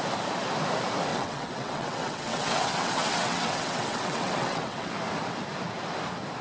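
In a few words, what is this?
ocean waves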